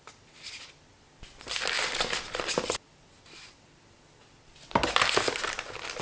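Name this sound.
mask sachets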